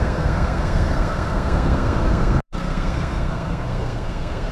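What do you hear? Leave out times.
Loud, steady motor-vehicle road noise.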